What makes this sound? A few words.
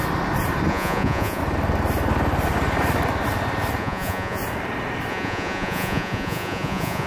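turboprop aircraft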